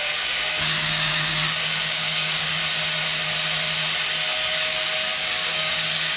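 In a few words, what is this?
angle grinder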